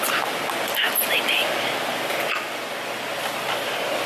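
A baby making a few faint, short, high squeaks and breathy mouth sounds about a second in, with a sharp click about two and a half seconds in; otherwise quiet room hiss.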